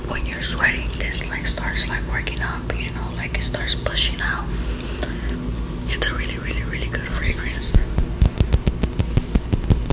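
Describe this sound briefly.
A person whispering throughout, with a few light clicks scattered among the words.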